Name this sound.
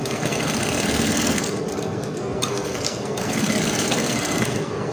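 sewing machine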